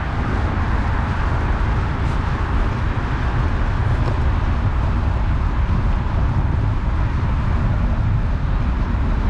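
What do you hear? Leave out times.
Steady wind noise buffeting the microphone while moving along: a continuous low rumbling rush with no distinct events.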